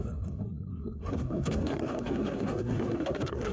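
A hard plastic eyeglass case holding a recorder is scraped and knocked about, heard up close from inside the case as loud rubbing and rattling with many sharp clicks. It grows busier about a second in.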